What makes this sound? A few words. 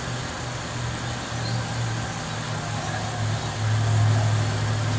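hum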